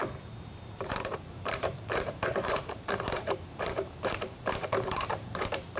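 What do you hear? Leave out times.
Phillips screwdriver backing a mounting screw out of a lightbar lighthead module's bracket.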